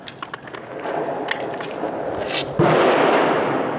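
Light handling clicks from handguns being loaded, then a single loud gunshot about three seconds in that echoes and fades over more than a second.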